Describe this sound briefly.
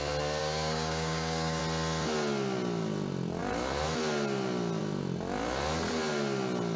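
Yamaha R15's single-cylinder four-stroke engine running through a Sakura aftermarket carbon-fibre muffler. It is revved.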